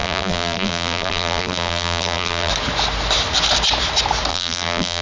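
Newborn Greater Swiss Mountain Dog puppies stirring in their sleep on fleece blankets: soft rustling and scattered small clicks, with a few faint squeaks.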